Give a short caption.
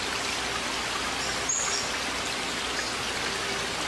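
Steady rush of a forest stream running over small rocky cascades, with songbirds chirping in short high calls over it.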